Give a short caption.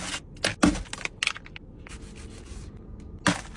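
Close-up food handling and eating sounds: irregular crackles, scrapes and crunches, with sharp clicks and short noisy bursts coming and going.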